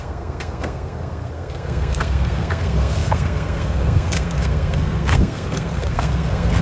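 Low, steady rumble of a diesel locomotive hauling a train through the notch, growing louder about two seconds in, with scattered sharp clicks over it.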